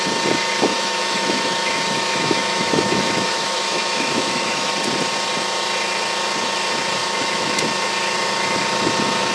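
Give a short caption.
A steady mechanical hum with a thin constant whine, with scattered light clicks and taps from a hand handling metal parts on the underside of a car.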